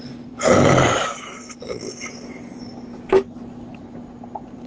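A man's heavy exhale close to the phone's microphone, starting just under a second in, then a single sharp click a little past the middle, over a faint steady hum.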